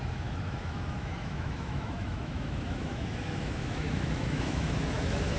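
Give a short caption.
Busy city street traffic: a steady wash of motorbike and car engines passing close by.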